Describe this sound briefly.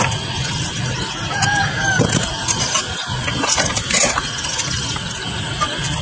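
Scattered metallic clinks and knocks of a hand tool working on the wheel hub and axle of a two-wheel walking tractor.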